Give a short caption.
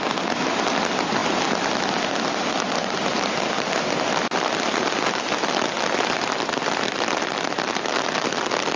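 Heavy rain falling steadily, mixed with the rush of a flood-swollen creek; an even, unbroken hiss with no single loud event.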